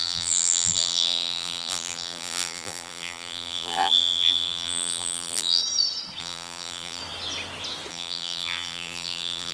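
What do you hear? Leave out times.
Birds singing.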